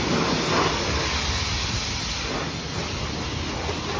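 High-pressure wash wand at a self-serve car wash spraying water onto a car's bodywork: a steady, even spray noise.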